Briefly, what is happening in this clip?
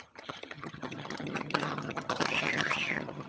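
Enduro mountain bike descending a rocky mountain trail, its tyres and frame knocking and rattling over stones and gravel.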